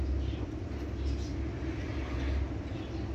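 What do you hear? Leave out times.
Steady low droning hum.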